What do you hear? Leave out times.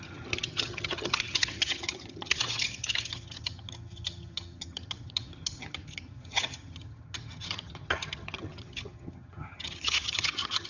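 Plastic blister pack of coin-cell batteries being worked open by hand: irregular crinkling and crackling of plastic and card.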